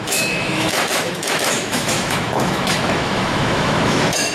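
Airsoft pistol firing about eight sharp shots at an irregular pace, with a longer pause before the last; a couple of the shots are followed by a brief ring.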